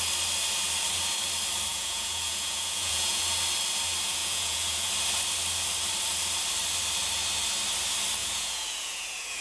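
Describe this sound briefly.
Electric drill spinning a square wooden stick through a homemade dowel-making jig, its carbide saw-blade tips shaving the wood down to an 8 mm round dowel.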